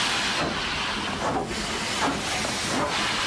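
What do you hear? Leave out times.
Ex-Canadian War Department CWD-class 2-8-2 steam locomotive, oil-fired, starting its train away: a beat of exhaust chuffs that quickens as it picks up speed, over a steady hiss of steam from the cylinders.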